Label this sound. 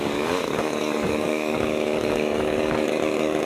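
model airplane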